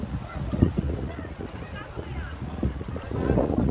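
Wind buffeting the phone's microphone, with the voices of people around in the background.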